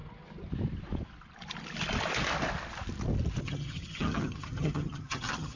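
A hooked longtail tuna splashing hard at the side of an aluminium boat from a little over a second in, then knocking and flapping against the aluminium hull and floor as it is brought aboard. Wind rumbles on the microphone throughout.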